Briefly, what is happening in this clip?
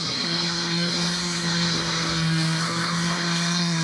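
Modified-class pulling tractor's engine running hard under load during a full pull: a steady deep drone that wavers briefly early on.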